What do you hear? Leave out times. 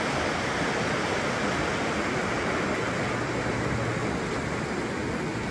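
Stream water flowing: a steady rushing noise.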